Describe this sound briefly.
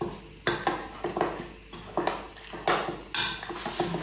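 A spoon clinking and scraping against a mixing bowl while stirring dry pancake ingredients (flour, baking powder, sugar, salt): irregular knocks and clinks.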